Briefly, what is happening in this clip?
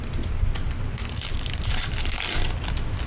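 Trading cards being shuffled and a pack wrapper crinkling.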